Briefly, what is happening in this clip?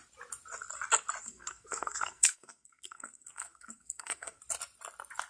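Close-miked chewing and wet mouth sounds of someone eating soft adobo-braised chicken necks and rice by hand.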